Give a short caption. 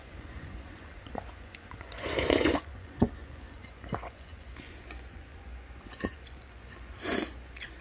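Close-miked mouth sounds of eating spicy meatball soup.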